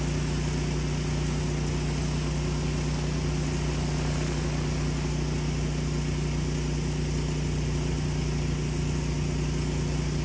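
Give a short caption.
Pressure washer engine running steadily at a constant pitch, with an even hiss over it.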